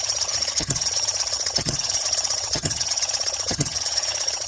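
Microcosm M96 2cc hit-and-miss model engine running, firing with a sharp report about once a second and coasting with a rapid mechanical ticking between firings. Under it is a light knock that the owner puts down to the small end of the connecting rod.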